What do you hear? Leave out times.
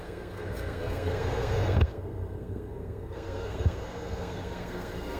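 Steady rumble and low hum of an M7 commuter railcar heard inside its restroom. Over it come a few sharp knocks and clicks from the restroom's door and fittings being handled.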